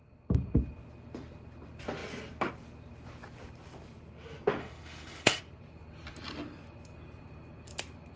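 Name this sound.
bowl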